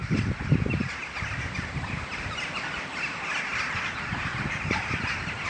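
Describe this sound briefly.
Massed chatter of a large flock of European starlings: a dense, steady wash of squeaks and whistles.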